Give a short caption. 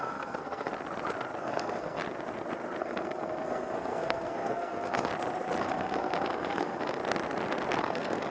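Go-kart engine running hard, heard from on board.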